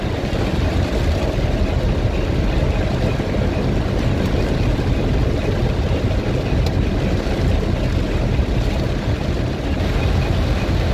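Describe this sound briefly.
Heavy rain on a car's roof and windshield, heard from inside the moving car, over a steady low rumble of engine and tyres on the wet road.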